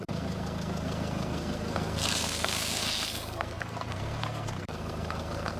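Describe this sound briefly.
A car engine idles steadily as the car's tyre rolls slowly over juice cartons and soft cream-filled pastries, crushing them. Several short crackling, bursting crushes sound over the engine's low hum.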